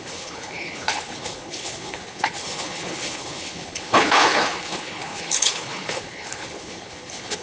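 Metal spoon clinking against a plastic-bag-lined bowl as food is scooped up. There are a few sharp separate clinks, a louder half-second noisy sound about halfway through, then a quick cluster of clicks.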